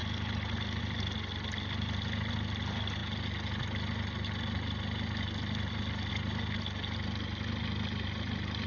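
Boat engine idling steadily: an even low hum.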